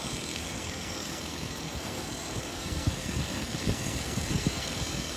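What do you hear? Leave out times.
Steady distant engine hum, with a few faint, soft knocks from hands handling the fishing tackle.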